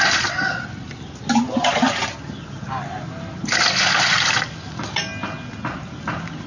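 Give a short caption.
Hands washing vegetables in water in an aluminium basin: repeated bursts of swishing and splashing as a carrot, an onion and green onions are rubbed and rinsed. A single sharp knock.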